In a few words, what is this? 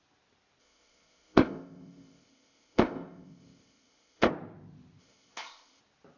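bang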